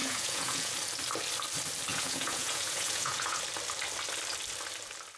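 Starch-coated chicken fillet pieces frying in hot oil in a pan: a steady sizzle with scattered crackling pops. It dies away abruptly right at the end.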